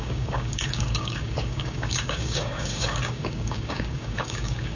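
Close-miked chewing of a mouthful of burrito: soft, wet mouth clicks and smacks, with one sharper click about a second in, over a low steady hum.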